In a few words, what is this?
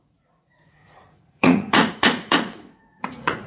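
hammer and chisel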